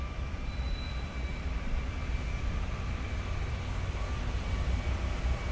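Union Pacific freight train's diesel locomotives approaching, a steady low rumble with a faint high whine over it.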